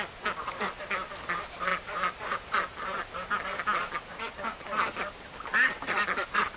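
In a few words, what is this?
duck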